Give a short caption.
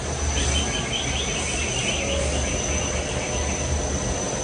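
Insects trilling in one steady high-pitched note.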